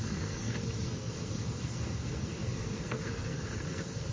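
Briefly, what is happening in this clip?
Steady background chorus of insects buzzing.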